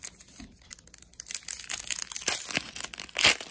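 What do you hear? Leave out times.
Panini Mosaic football card pack wrapper being torn open and crinkled by hand.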